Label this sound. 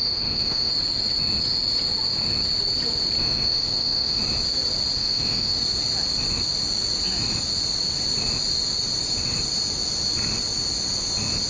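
cicada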